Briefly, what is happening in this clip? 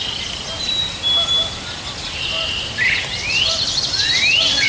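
Wild turkeys calling from the roost amid a chorus of songbirds: many short falling calls and two long rapid trills.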